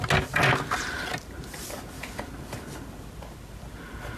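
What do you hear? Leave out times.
Paper and card handled on a worktable.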